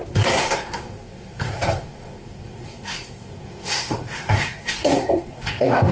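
Refrigerator door being opened and shut, with a few scattered knocks and clunks as something is set inside; the loudest knock comes about half a second in, with another cluster near the end.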